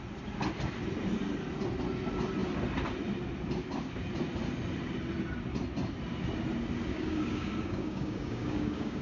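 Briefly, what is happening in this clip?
Intercity double-deck electric passenger train running past close by, a steady rumble with wheels clicking over rail joints and faint thin squeal tones.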